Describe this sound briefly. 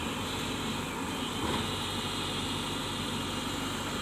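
Diesel engine of a SANY SY140C crawler excavator running steadily as the machine travels on its steel tracks.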